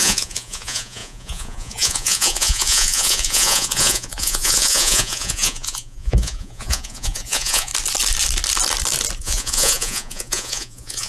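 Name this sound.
card pack wrapper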